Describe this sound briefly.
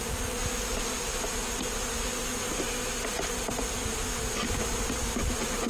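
Honeybees buzzing in a steady hum around an open hive.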